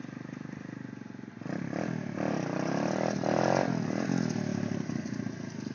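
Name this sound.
motorcycle engine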